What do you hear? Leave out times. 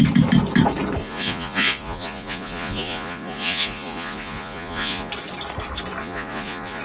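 Metal ladle stirring in an aluminium cooking pot of boiling food.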